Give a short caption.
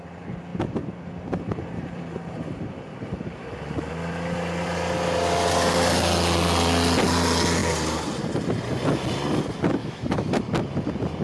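A motor vehicle passing close by.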